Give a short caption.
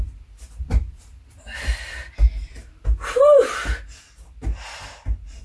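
A woman breathing hard through plank-to-push-up reps.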